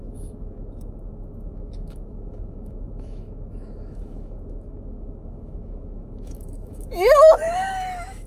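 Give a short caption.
Steady low hum inside a car.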